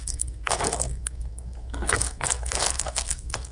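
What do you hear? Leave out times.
Intermittent rustling and crackling close to the microphone.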